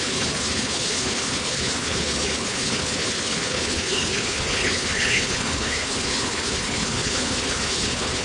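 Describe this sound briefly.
Steady outdoor nature ambience.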